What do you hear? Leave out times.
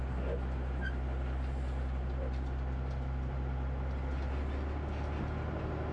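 Tractor engine running steadily.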